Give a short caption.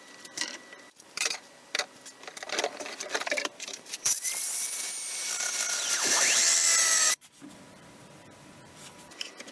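Small clicks and knocks of a screwdriver working the clamp screws.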